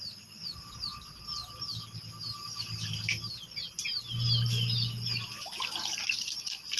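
Fish splashing and thrashing at the surface of a small tarp-lined pond as they crowd for food. The splashing breaks out loudly about six and a half seconds in. Before that, a string of high, quick falling chirps repeats a few times a second.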